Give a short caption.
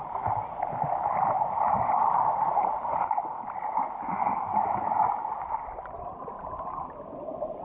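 Muffled rushing and gurgling of river current heard underwater through a submerged camera, with a few sharp clicks and low knocks.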